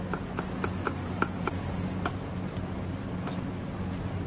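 Chinese cleaver chopping ginger and spring onion on a wooden chopping block. There are quick knocks of the blade on the wood, about four a second for the first second and a half, then fewer and further apart. A steady low hum runs underneath.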